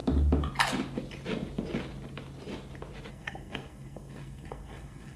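A person biting into a Pringles potato crisp with one sharp crunch about a second in, then chewing it with a run of smaller crunches that grow fainter and sparser.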